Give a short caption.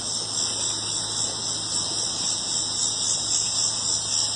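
Steady, unbroken high-pitched insect chorus in the trees and grass, with a faint low hum underneath.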